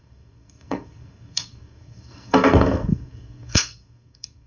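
Kizer Lan folding knife being flicked open and shut by hand: a few light clicks of the blade and pivot, then a sharp snap of the blade near the end.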